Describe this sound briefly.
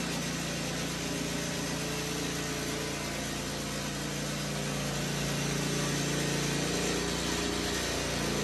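Small gasoline engine of a walk-behind power trowel running steadily as its blades finish a freshly poured concrete slab.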